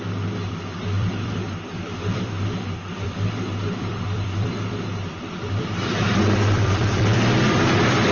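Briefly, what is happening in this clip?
Ford 351 Cleveland V8 with a Holley four-barrel carburettor, freshly started on fuel from its newly refitted tank, idling.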